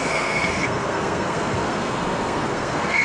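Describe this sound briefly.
Steady rush of a shallow river flowing over stones.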